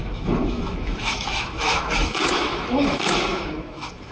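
Two sharp cracks about a second apart from an airsoft pistol being fired, over shuffling footsteps and scuffing on a concrete floor.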